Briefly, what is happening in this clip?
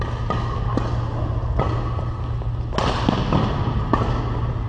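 Badminton rally.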